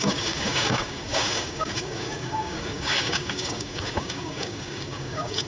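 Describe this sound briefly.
Sun-dried mud bricks being handled and set onto wet mud mortar.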